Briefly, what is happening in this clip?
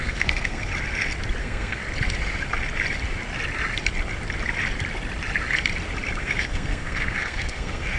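A racing kayak paddled steadily on flat river water, the double-bladed paddle dipping and splashing water alongside the hull in a continuous wash with small drips and ticks.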